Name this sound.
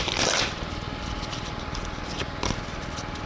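card pack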